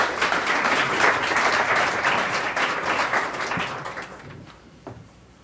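Audience applauding, a dense patter of many hands that dies away about four seconds in.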